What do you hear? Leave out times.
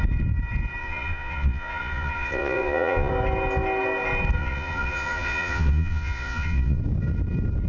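Union Pacific freight locomotive sounding its horn for the grade crossing in repeated blasts, mostly long with a short one in between, over the steady ringing of the crossing's warning bells and the rumble of the approaching train.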